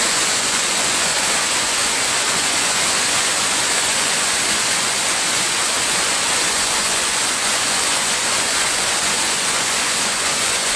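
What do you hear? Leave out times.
Waterfall cascading over rocks: a steady, even rush of falling water.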